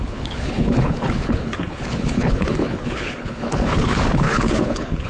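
Mountain bike ridden over a rough forest trail: an uneven run of knocks and rattles from the bike and tyres hitting roots and rocks, with tyre and wind noise swelling about two-thirds of the way through.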